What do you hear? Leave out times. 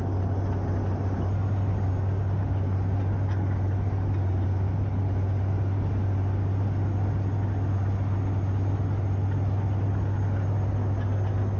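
Cat D6C crawler dozer's diesel engine running steadily as the machine works, heard close up from on the dozer, with a strong steady low drone.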